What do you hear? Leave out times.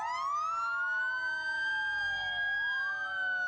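Several fire trucks' sirens sounding at once: overlapping slow rising and falling wails, with stretches of quick warbling yelp and short steady horn blasts.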